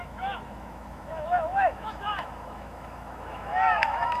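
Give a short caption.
Voices shouting at a soccer match.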